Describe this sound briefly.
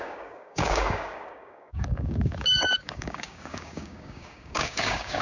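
Gunshots from a 3-gun competitor's firearms, fired in quick strings of two to six shots with short pauses between strings as the shooter moves between targets, each shot ringing out briefly after it.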